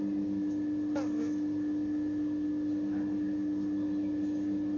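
A steady, even hum that sounds like one pure tone, with a faint click about a second in.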